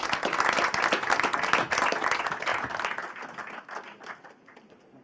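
Audience applauding. The clapping starts at once, holds strong for about three seconds, then thins and dies away by about four seconds in.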